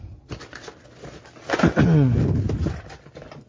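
A plastic-wrapped cardboard box being handled and turned over, with crinkling and small clicks. A short vocal sound falling in pitch comes about two seconds in.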